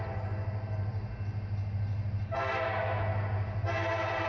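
Diesel locomotive air horn of an approaching CSX coal train, several tones sounding together. After a pause there is a short blast about two and a half seconds in, then a long blast starting near the end, the closing short and long of the crossing signal. A steady low rumble runs underneath.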